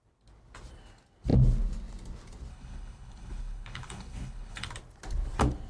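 Keys being pressed on a computer keyboard, a scatter of short clicks. A hard thump comes about a second in, and another sharp hit near the end.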